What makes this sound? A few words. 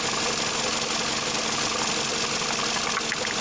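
machine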